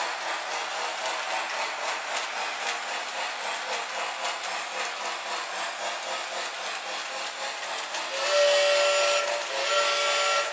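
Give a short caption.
O gauge LionChief Plus Mikado steam locomotive and freight train running on three-rail track with a steady rolling sound.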